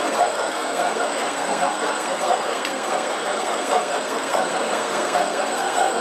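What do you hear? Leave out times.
Metal lathe running at speed with its cutting tool on the shoulder of a threaded brass part: a steady machining whir with a thin, constant high whine.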